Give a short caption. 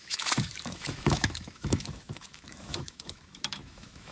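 A small perch splashing at the surface as it is lifted out and swung onto an inflatable boat.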